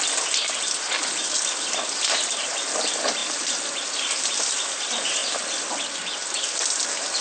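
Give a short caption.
Outdoor farm ambience: birds chirping over a steady high hiss, with scattered light clicks.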